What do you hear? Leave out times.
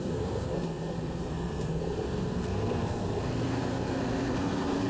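1973 Range Rover's V8 engine pulling under load as the 4x4 climbs a steep, muddy track.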